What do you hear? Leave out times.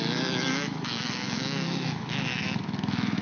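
Sport quad engines running.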